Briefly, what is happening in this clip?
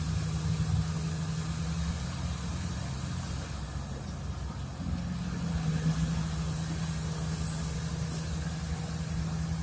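Heavy diesel engines of a Volvo hydraulic excavator and haul truck running with a steady hum.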